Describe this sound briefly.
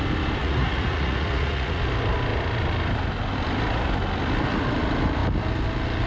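Motorcycle engine running while riding in traffic, with a steady wind rumble over the camera's microphone.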